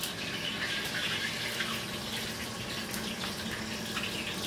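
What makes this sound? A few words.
wok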